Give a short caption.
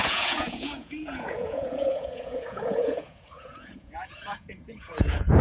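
Radio-controlled monster truck running through a muddy puddle.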